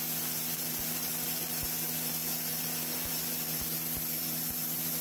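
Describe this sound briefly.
Sun Joe electric pressure washer running steadily: the motor and pump hum while the 0-degree nozzle's pencil jet hisses hard against a concrete floor.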